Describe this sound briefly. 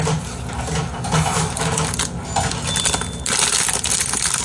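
Plastic ice-pop packaging crinkling and crackling as it is handled and squeezed.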